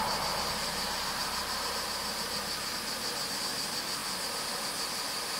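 Cicada singing: a steady, high-pitched buzz with a fast, even pulsing.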